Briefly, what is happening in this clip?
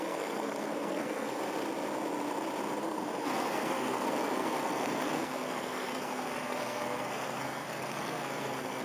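Plasser & Theurer railway track maintenance machinery running at close range, a steady, dense engine and machinery noise with the clatter of its working gear.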